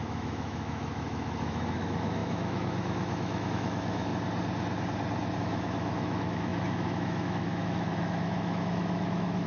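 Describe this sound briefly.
Narrow-gauge diesel locomotive's engine running under load as it hauls its coaches past.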